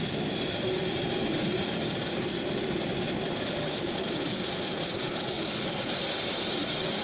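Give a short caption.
Live-steam 3½-inch gauge model BR 9F locomotive standing in steam, with a steady hiss of steam and a rough rumble underneath.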